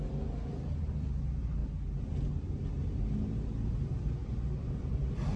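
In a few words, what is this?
car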